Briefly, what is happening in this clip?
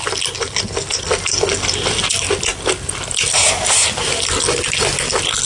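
Close-miked wet eating sounds: many quick mouth clicks and smacks as fufu with slimy ogbono and ewedu soup is chewed.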